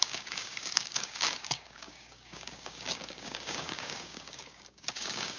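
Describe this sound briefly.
Wrapping paper and toy packaging crinkling and rustling in irregular crackles as a toddler handles and pulls at a boxed toy.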